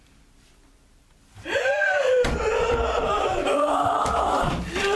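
After a second and a half of near silence, a person lets out a long, high-pitched scream. It starts with a rise and fall in pitch and is then held for about four seconds.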